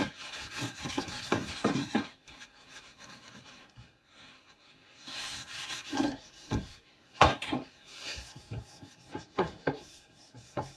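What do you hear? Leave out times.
A soap-filled scouring sponge scrubbed back and forth over the wires of a metal oven rack, rasping in bursts of quick strokes with short pauses.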